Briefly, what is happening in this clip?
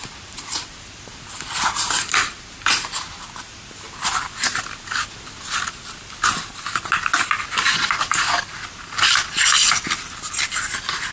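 Handling of a smartphone's cardboard retail box and paper leaflets: intermittent rustling, scraping and crinkling, with several sharp clicks and knocks.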